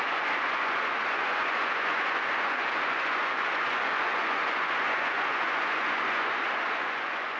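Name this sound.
applause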